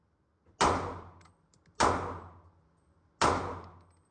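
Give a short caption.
Handgun shots fired one after another: about thirty sharp reports, each with a short echoing tail.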